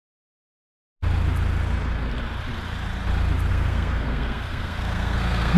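Steady low rumble of outdoor background noise, as at a wet roadside, starting about a second in after silence. A short falling pitched sound near the end is the loudest moment.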